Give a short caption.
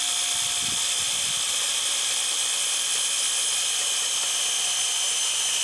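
Corded Makita half-inch-chuck drill with a small pilot bit drilling into the thin sheet-steel floor of a pickup bed.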